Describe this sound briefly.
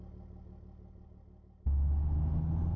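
A steady tone fades out.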